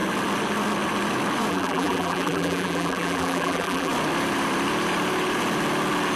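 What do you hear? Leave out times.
Sense Hobby ESS-One engine sound simulator playing a V8 engine note through the RC buggy's onboard speaker, its pitch rising and falling again and again with the throttle. A steady rushing noise runs underneath.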